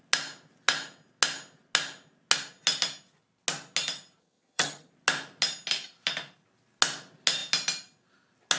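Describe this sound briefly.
Blacksmith's hand hammer striking a red-hot bar on the horn of an anvil to draw the stock out.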